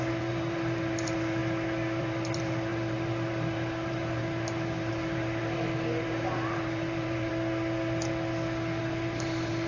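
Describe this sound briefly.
Scattered computer mouse clicks, a dozen or so, several in quick pairs, over a steady electrical hum.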